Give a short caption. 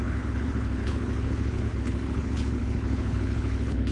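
Motorcycle engine running steadily at low speed in traffic under a steady rushing noise, with scattered light clicks.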